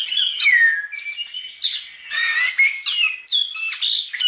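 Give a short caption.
Chestnut-capped thrush (anis kembang) singing energetically without a break: a loud, dense run of quick, varied chirps, whistled phrases and rapid trills.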